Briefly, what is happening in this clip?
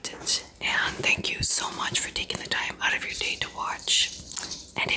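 Close whispering, broken up by quick, sharp clicks of long fingernails tapping on decorations.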